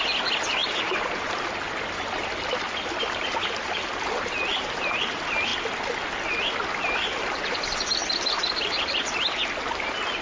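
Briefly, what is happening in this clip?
Flowing water, like a running stream, with birds chirping over it.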